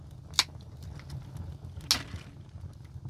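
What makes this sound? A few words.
knock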